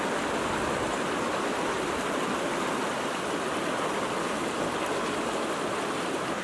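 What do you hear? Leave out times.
Shallow river rushing over rocks in rapids, a steady rush of water.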